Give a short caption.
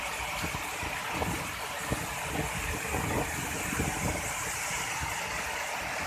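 Steady rushing of a rocky river's white-water rapids, with wind buffeting the microphone in irregular low gusts.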